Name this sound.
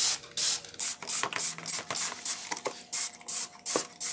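spray bottle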